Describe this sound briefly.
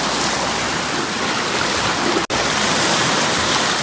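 Sea waves breaking and splashing over shoreline rocks.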